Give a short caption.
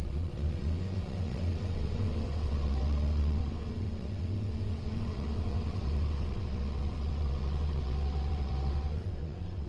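A Scania N230UD OmniCity double-decker bus's five-cylinder diesel engine and drivetrain, heard from inside the bus as it pulls along the road.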